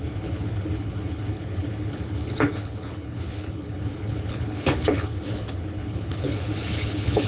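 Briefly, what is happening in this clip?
Meat cleaver knocking on a wooden cutting board while cutting a cooked pork elbow: about ten sharp, irregular knocks over a steady low hum.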